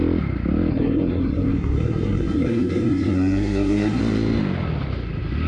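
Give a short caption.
Dirt bike engine racing hard, its revs climbing and dropping back over and over.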